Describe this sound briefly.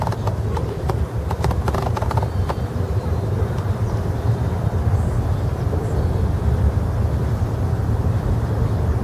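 Birds calling over the water: a quick run of about six short, evenly spaced calls.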